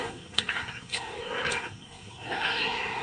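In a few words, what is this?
cat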